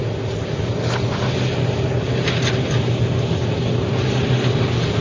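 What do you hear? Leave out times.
Chevrolet utility pickup truck's engine running steadily as the truck drives slowly over a dirt lot.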